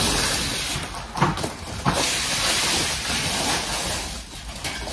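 Plastic wrapping rustling and crinkling as a bag's shoulder strap is unwrapped by hand, with a couple of soft knocks, easing off near the end.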